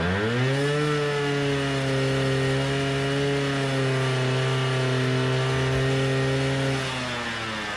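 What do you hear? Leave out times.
1984 Honda Aero NH125 scooter's 125cc two-stroke engine running.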